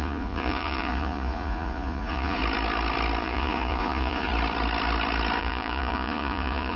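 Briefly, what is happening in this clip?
Large farm tractor's engine running steadily under a low rumble.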